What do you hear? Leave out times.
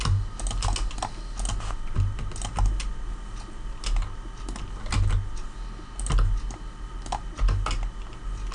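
Computer keyboard being tapped in short, irregular runs of key presses, with dull low thuds among the clicks.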